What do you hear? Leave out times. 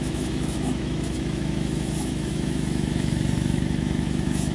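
Small engine of a pressure washer running steadily, with the hiss of a water jet spraying a bare Cummins 6BT engine block.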